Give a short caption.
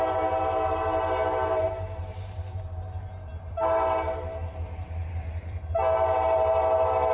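RJ Corman diesel locomotive air horn sounding the grade-crossing signal. It plays the tail of one long blast.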